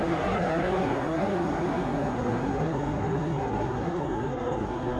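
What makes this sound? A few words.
RC plane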